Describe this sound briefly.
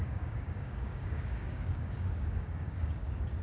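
Outdoor background: a steady low rumble.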